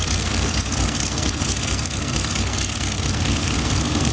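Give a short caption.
F4U Corsair's Pratt & Whitney R-2800 eighteen-cylinder radial engine idling steadily on the ground, propeller turning.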